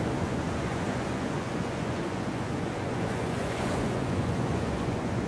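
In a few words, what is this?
ocean waves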